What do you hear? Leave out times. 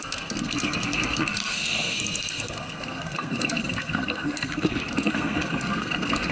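Scuba diver breathing through a regulator underwater.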